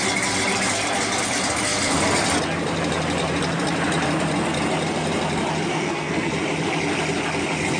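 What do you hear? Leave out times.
Classic muscle car engines idling and running through their exhausts.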